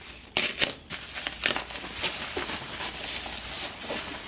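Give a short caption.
Packaging being handled and unpacked: crinkling and rustling of plastic and bubble wrap, with irregular clicks and taps of the plastic display box and cardboard.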